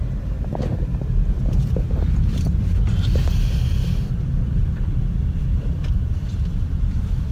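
Car driving, heard from inside the cabin: a steady low rumble with a few light knocks and a brief hiss about halfway through.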